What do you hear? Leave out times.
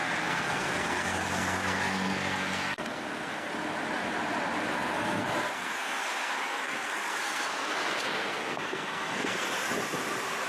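Road traffic with emergency vehicles' engines running and passing.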